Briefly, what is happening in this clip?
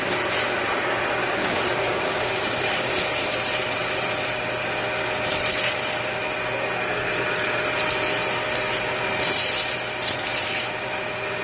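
Dyson Ball Multifloor upright vacuum switching on.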